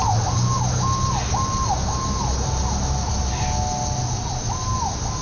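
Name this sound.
siren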